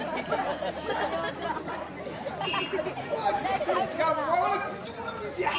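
Men's voices talking, loud and overlapping, as stage dialogue.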